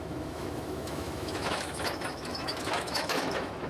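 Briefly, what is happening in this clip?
A fishing boat's trawl-hauling machinery runs with a steady low drone as the net is brought aboard.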